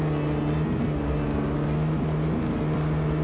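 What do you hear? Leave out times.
ATV engine running steadily at cruising speed, heard from on the quad being ridden, its pitch wavering slightly with the throttle.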